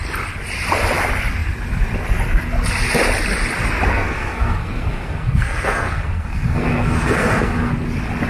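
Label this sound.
waves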